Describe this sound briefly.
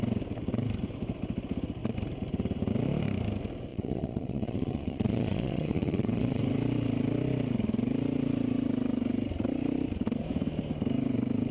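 Yamaha WR450F's single-cylinder four-stroke engine on the move, its pitch rising and falling as the throttle is opened and shut. Loose gravel and broken road surface crunch and clatter under the tyres, heard from a helmet-mounted camera.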